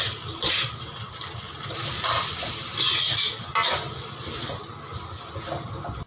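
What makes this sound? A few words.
wok stir-frying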